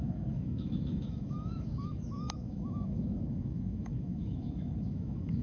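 Outdoor ambience with a steady low rumble and a faint, steady high-pitched whine, broken about one and a half seconds in by four quick, short chirping animal calls and a sharp click.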